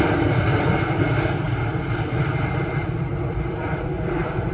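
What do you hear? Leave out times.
Twin-engine jet airliner flying away overhead, its engines a loud, steady rumble that slowly fades as it draws off.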